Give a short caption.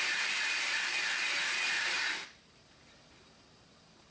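Handheld corded drill turning a diamond-edged hole saw into a firebrick under water: a steady abrasive grinding.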